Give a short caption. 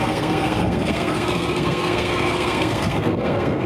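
A river boat's engine running steadily with a loud, even hum while the boat is under way.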